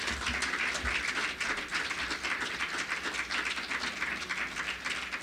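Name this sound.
applause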